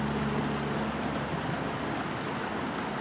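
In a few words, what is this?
outdoor ambience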